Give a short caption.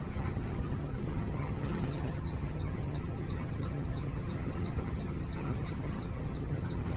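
An intercity bus's engine drone and road noise, heard from inside the cabin while it drives at speed.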